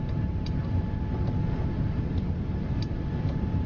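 Airbus A380 cabin noise in the climb just after takeoff: a steady, loud roar of the engines and airflow, deepest in the low end, with a faint steady whine and a few light ticks.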